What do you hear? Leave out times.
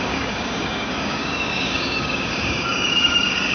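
New York City subway train running through an underground station: a steady rumble of steel wheels on rail with drawn-out, high-pitched wheel squeal.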